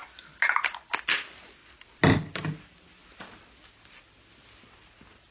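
A few quick sniffs about half a second in, someone smelling freshly sprayed perfume, then a dull thump along with a single spoken word.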